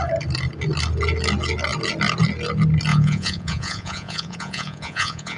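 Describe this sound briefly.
A spoon stirring tomato sauce in a metal cooking pot, scraping and clinking against the pot in a quick, irregular run of small ticks.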